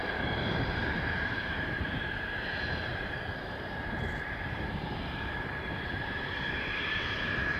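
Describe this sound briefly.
Mitsubishi F-2 fighter's F110 turbofan running at taxi power: a steady high whine over a rumble.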